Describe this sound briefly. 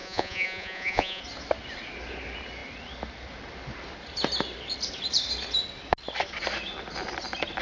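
Garden birds singing: repeated bright chirps and trills in clusters, with scattered sharp clicks and knocks among them.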